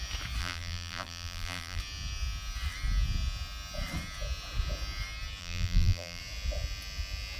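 A steady electrical buzz, with an uneven low rumble underneath.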